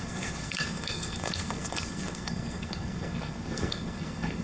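A person chewing a mouthful of steak burrito close to the microphone, with scattered small clicks throughout, over a low steady background hum.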